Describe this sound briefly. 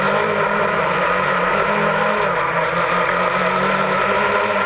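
Quadcopter drone's electric motors and propellers whining steadily, close to the microphone, the pitch wavering slightly as the drone flies and descends.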